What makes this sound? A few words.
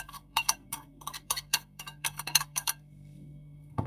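spoon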